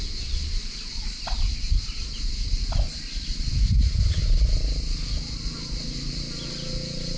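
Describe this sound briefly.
Free-range chickens calling and clucking.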